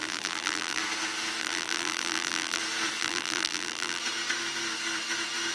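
Electric kitchen mixer grinder running steadily with an even motor whine, blending cooking oil in its jar.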